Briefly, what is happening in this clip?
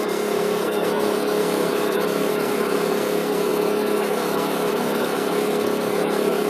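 Small gasoline portable generator engine running at a steady, unchanging speed under an electrical load of about 900 watts.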